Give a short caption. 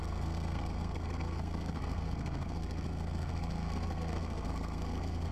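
Light aircraft's piston engine and propeller running, heard from inside the cabin.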